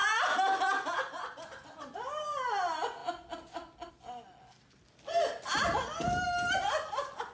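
A woman wailing and whimpering in exaggerated, comic crying: several long sliding wails with short pauses between.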